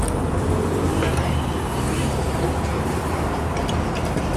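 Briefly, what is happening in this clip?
Steady low background rumble and hum, with a few faint light clicks of metal engine parts being handled.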